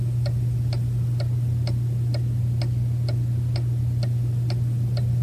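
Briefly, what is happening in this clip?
Vintage German two-weight cuckoo clock ticking, its pendulum escapement beating a quick, even rhythm over a steady low hum.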